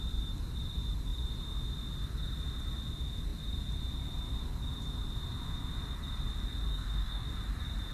Soundscapes > Urban
Nighttime In Suburbs
Suburban area at nighttime with some cars and trains passing by in the distance.